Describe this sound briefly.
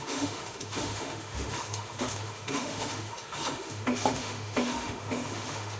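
Makhana (fox nuts) being stirred and roasted in ghee in a kadhai with a wooden spatula. The puffed seeds scrape and tumble against the pan in an irregular run of light clicks, over a faint sizzle of the hot ghee.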